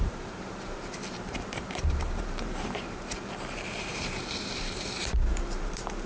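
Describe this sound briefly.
Cardboard Apple Watch packaging being handled and slid apart: paper rubbing and scraping, with two longer sliding swishes that each end in a sharp knock, and scattered small taps.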